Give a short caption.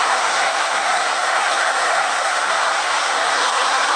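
DS301 handheld planetary polisher, driven by a FEIN polisher motor, running dry on a concrete countertop with 800-grit Velcro resin pads.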